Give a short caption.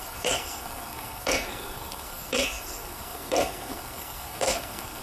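Cold Steel Trail Hawk tomahawk chopping into a hard seasoned elm log, sharp strikes of steel into wood.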